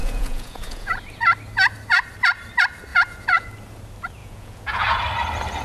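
Yelping on a pot-style turkey friction call: a run of about seven evenly spaced yelps, roughly three a second. About a second later it is answered by a gobble, a rough rattling call lasting about a second.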